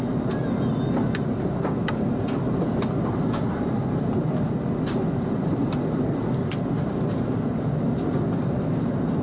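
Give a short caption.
Steady cabin noise of an Airbus A340-300 in descent: the even rush of airflow and engines heard through the fuselage, with faint scattered clicks.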